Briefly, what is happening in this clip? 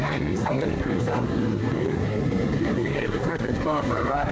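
2012 Triumph Daytona 675's three-cylinder engine pulling the motorcycle along at street speed.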